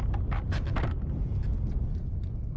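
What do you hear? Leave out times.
Wind buffeting the microphone with a low rumble throughout.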